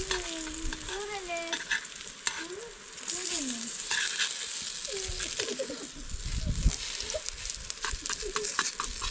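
Steady hiss full of small crackles and clicks, with faint wavering pitched sounds drifting in and out underneath.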